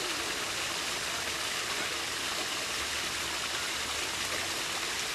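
Steady, even rushing noise with no distinct events, like running water or outdoor hiss.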